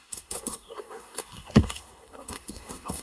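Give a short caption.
A person eating with his hands close to the microphone: irregular chewing, crunching and wet lip smacks as he eats mutton curry with rice and raw green stalks. One sharp knock.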